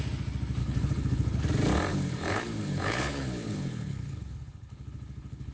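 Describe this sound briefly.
Honda Winner's 150cc single-cylinder engine running.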